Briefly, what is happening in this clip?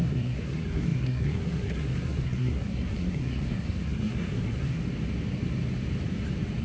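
Jet airliner cabin noise in flight: a steady low rumble.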